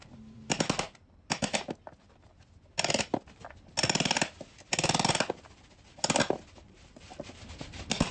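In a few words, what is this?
chisel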